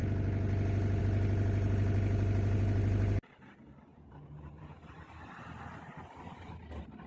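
Fiat Ducato 230 diesel engine idling steadily, heard from inside the cab, just after a hard cold start on glow plugs. The engine sound cuts off suddenly a little under three and a half seconds in, leaving only faint low background noise.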